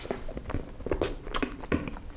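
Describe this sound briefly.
Close-miked mouth sounds of eating soft cream cake: wet chewing and lip smacks with many sharp clicks throughout. A fork scrapes cake from a foil tray.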